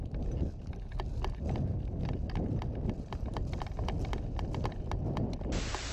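Running footsteps thudding on dry ground with gear rattling, heard close up from a body-worn camera. A loud burst of hiss starts suddenly near the end.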